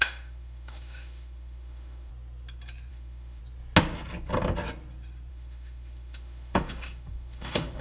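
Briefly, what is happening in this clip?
Fork and ceramic dishes clinking while fish fillets are dipped in egg wash and set into breadcrumbs: a few sharp taps.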